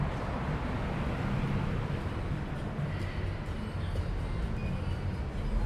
neoscenes: Broadway Center garage entrance